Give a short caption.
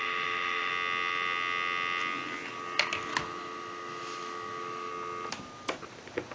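Telephone dial tone on a Western Electric glow phone.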